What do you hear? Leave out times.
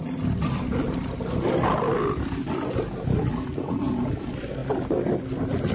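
Lions growling and snarling without a break in a fight over a carcass: a pride attacking a lone lioness to keep her off its kill.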